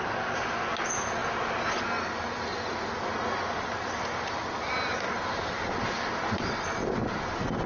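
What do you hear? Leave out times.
Heavy earthmoving machinery at a rubble site running with a steady drone. There are a couple of sharp knocks.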